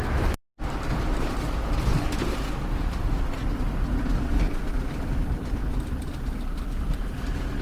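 Ford Transit campervan driving, heard from inside the cab: a steady low engine and road rumble, broken by a brief gap just under half a second in.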